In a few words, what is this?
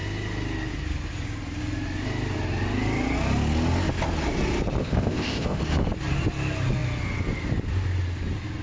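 motorcycle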